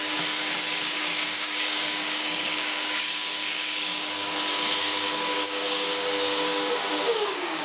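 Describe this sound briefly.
Vacuum cleaner with a narrow crevice nozzle running steadily, sucking debris off model railway track.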